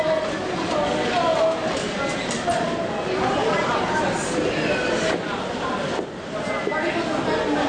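Indistinct talk of people's voices, with a few light clicks and knocks.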